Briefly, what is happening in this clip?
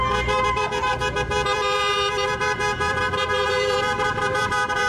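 Car horns honking from passing cars, several sounding together in long held blasts.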